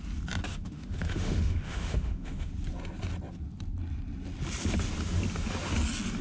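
Pleated cabin air filter being handled and slid along its plastic housing under the dashboard: scraping and rustling with a few light clicks, growing into a broader rustle about four and a half seconds in, over a steady low rumble.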